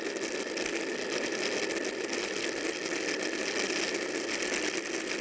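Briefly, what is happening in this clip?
A drift trike rolling fast downhill on asphalt: its hard plastic rear wheels make a loud, steady rolling roar that stays unbroken for the whole run.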